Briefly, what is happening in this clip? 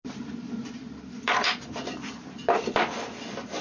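Wood being handled on a bench, with scattered knocks and taps.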